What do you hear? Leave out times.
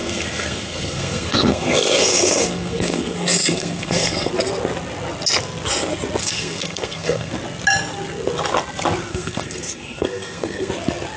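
Close-miked eating sounds: chewing, with bites into crisp kerupuk crackers crunching sharply in clusters.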